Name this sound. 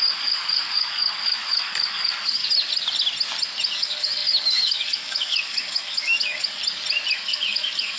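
animal call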